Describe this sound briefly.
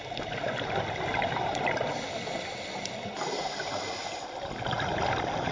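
Muffled underwater water noise with gurgling, recorded below the surface among scuba divers whose exhaled bubbles are rising. A few faint clicks sit over the steady rush.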